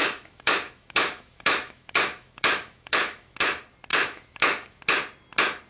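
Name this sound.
hammer on anvil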